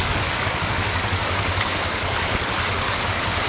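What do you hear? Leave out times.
Shallow stream running over rocks, with a steady low rumble underneath.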